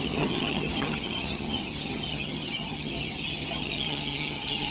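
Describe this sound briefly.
Indian Railways passenger coaches rolling past at speed. Their wheels clatter over the rail joints in an uneven clickety-clack over a steady rolling hiss.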